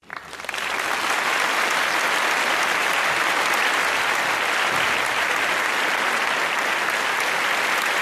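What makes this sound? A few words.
applause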